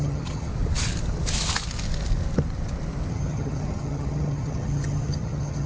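Wind buffeting the microphone in a steady low rumble, with two short crackling rustles about a second in.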